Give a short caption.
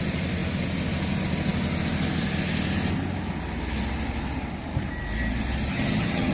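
Komatsu D155A crawler bulldozer's diesel engine running steadily under working load.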